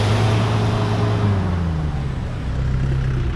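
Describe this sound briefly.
Modified off-road jeep's engine being revved, its pitch rising and falling over and over as it is driven over rough, muddy ground, with a rushing noise from the ground and tyres swelling at times.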